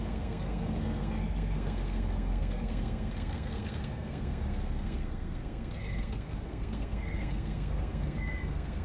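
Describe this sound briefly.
Scania N94UB single-deck bus under way, its diesel engine rumbling and swelling under power.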